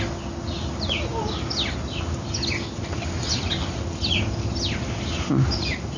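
Small birds chirping repeatedly, short high chirps that slide downward, about two or three a second, over a faint steady hum. A single short low thump about five and a half seconds in is the loudest sound.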